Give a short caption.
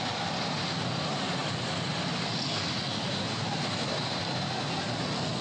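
A column of large motorcycles riding past one after another at low speed, their engines running in a steady, continuous drone.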